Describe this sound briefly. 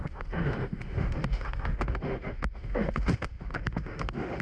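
Seawater rushing and splashing against an action camera at the surface, with wind buffeting the microphone.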